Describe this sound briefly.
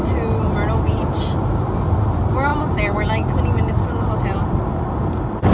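Steady low rumble of a car's engine and road noise heard from inside the cabin.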